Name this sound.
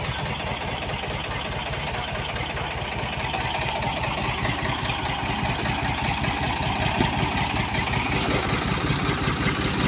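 tractor engine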